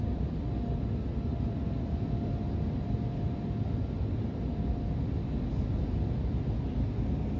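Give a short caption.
Jet airliner cabin noise on the approach to landing: a steady rumble of engines and airflow heard from inside the cabin, with a faint steady whine above it.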